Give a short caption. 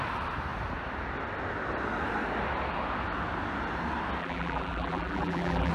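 Street traffic.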